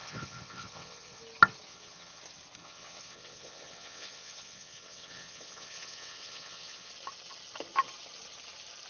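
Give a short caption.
Rohu fish pieces frying in hot mustard oil in an aluminium kadai, a loud, steady sizzle.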